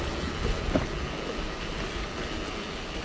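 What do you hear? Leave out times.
Wind buffeting the microphone over the rumble of mountain bike tyres on a rough trail, with scattered knocks and rattles from the bike.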